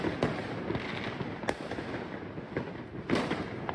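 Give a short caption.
A dense, continuous barrage of New Year fireworks: rapid sharp bangs and crackling from rockets and firecrackers going off all around.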